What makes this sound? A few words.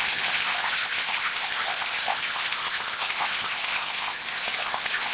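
trickle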